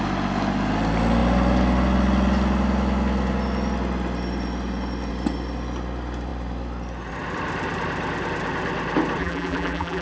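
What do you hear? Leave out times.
Diesel engine of a 1986 Peterbilt 310 front-load garbage truck driving past.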